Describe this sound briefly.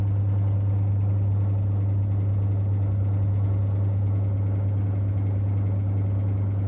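Electric fan running with a steady, loud mains hum.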